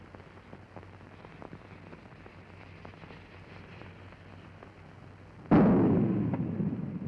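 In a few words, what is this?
mortar shell explosion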